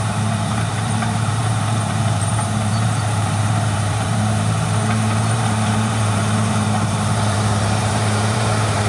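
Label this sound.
bulldozer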